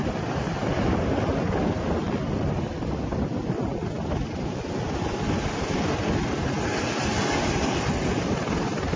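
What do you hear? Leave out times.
Helicopter hovering low over the surf, its rotor and engine noise loud and steady throughout.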